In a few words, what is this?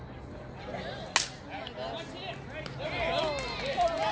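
softball bat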